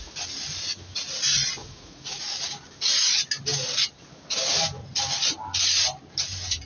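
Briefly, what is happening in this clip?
Aerosol spray paint can (Diton Candy Tone Black) hissing in a dozen or so short bursts with brief pauses between them, as a coat of paint is sprayed onto a plastic motorcycle taillight lens.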